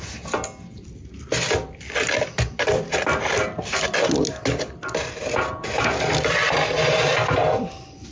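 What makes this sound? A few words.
whisk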